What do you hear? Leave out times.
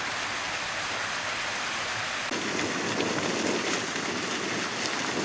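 Fountain water falling and splashing steadily into a stone basin, a continuous rush.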